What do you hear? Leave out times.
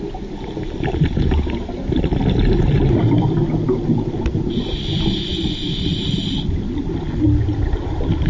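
Scuba diver breathing through a regulator underwater.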